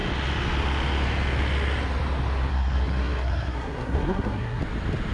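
A car passing close by a moving bicycle, its tyre and engine noise fading out about two seconds in, over heavy wind buffeting on the rider's microphone that eases after about three and a half seconds.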